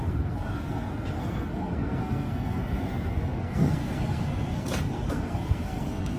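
Steady city traffic rumble with distant emergency-vehicle sirens wailing, a brief low thump about three seconds in.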